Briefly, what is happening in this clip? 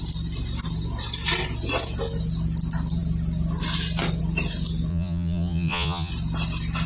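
Batter pancakes shallow-frying in hot oil in a pan.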